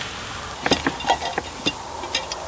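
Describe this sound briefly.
A few light clicks and knocks.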